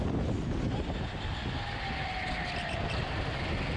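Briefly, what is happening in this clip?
Go-kart engine running hard, its pitch falling and rising with the throttle through corners, under a heavy, steady wind rumble on the onboard microphone.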